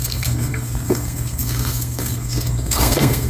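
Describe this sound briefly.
Buff Orpington and ISA Brown hens clucking while feeding on leafy greens: about five separate soft calls spread out, some rising in pitch.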